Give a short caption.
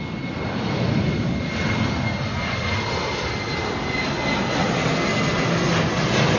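Twin-engine jet airliner's engines at high go-around thrust as it climbs away low overhead.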